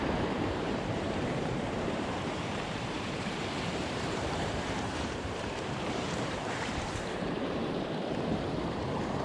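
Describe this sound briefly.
Ocean waves surging and washing over a reef rock shelf, a steady loud rush of surf.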